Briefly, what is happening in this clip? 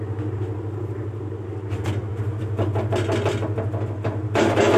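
Roti cooking on an iron tawa over a gas stove: a steady low hum.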